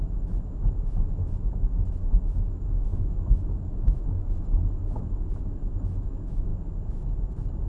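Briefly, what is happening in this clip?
Car driving at low town speed, heard from inside the cabin: a steady low rumble of engine and tyre noise.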